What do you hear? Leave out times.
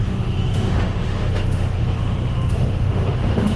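A fishing boat's diesel engine running steadily, a low, even drone with a faint high whine above it.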